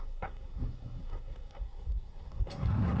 Underwater Kakan, Croatia - (795) Anchoring Mesa recording
Recording from Mesa during anchoring.
Recorded with UNI mics of Tascam DR100Mk3